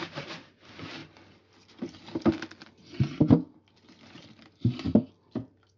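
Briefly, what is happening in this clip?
Plastic milk jug crinkling as it is squeezed, with half-frozen broth pouring out of it into a pot of soup in irregular bursts.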